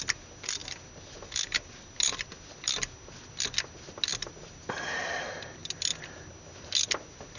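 Ratchet clicking as a spark plug thread chaser is worked back and forth in a Ford 300 inline-six's cylinder head, cleaning carbon-clogged spark plug threads. The sharp clicks come about every two-thirds of a second, with a short pause a little past halfway.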